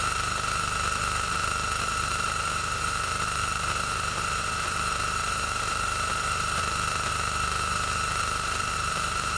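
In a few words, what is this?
hum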